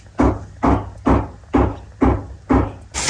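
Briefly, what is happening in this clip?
Bakers working at a large walk-in clay tandoor: scattered knocks and scuffs.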